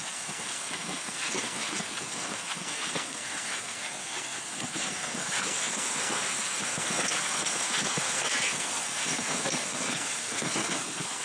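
Garden sprinkler spraying water onto a wet trampoline mat: a steady hiss with many small irregular ticks and splashes, somewhat louder in the middle.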